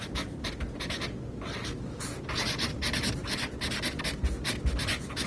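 Felt-tip marker writing on chart paper: quick, faint scratchy strokes, with a brief pause about a second in.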